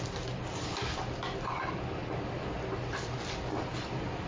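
Light knocks and clatter of an ice cream maker and its packaging being handled, with a sharp knock at the start, another about a second in, and a few more around three and a half seconds in.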